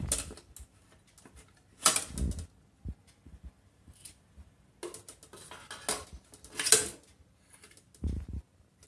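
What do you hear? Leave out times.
Stainless steel steamer plates clinking and knocking against the metal frame of a multi-tier steamer stand as they are stacked onto it, in irregular short clatters with quiet gaps between.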